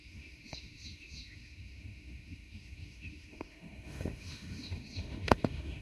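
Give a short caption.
Small birds chirping in short, repeated falling calls over a steady insect drone.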